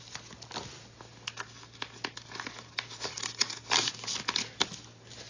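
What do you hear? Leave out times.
Clear plastic photocard sleeves and binder pocket pages crinkling and rustling in short, irregular bursts as sleeved photocards are slid into the pockets.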